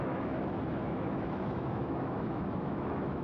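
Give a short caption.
Jet airliner engines at takeoff power: a steady loud roar, first from a twin-engine Embraer regional jet climbing out.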